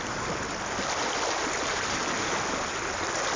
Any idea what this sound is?
Soundscapes > Nature
250814 212123 PH Masasa beach at night binaural
Masasa Beach at night (binaural, please use headset for 3D effects). I made this binaural recording at night, on a beautiful sand beach called Masasa beach, located in the south of Tingloy island, in Batangas province, Philippines. One can hear waves and wavelets lapping the sand, and a cricket. Recorded in August 2025 with a Zoom H5studio and Ohrwurm 3D binaural microphones. Fade in/out and high pass filter at 60Hz -6dB/oct applied in Audacity. (If you want to use this sound as a mono audio file, you may have to delete one channel to avoid phase issues).